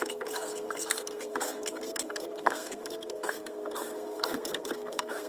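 Irregular metallic clicks and taps of a wrench working on the rear shock absorber's mounting bolt, about one or two a second, over a steady hum.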